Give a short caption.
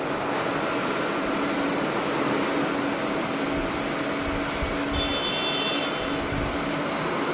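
Steady jet airliner engine noise with a droning hum, and wind gusting on the microphone now and then.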